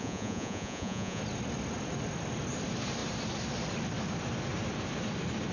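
SEPTA Silverliner IV electric multiple-unit train approaching: a steady low rumble of wheels on rail that grows slowly louder.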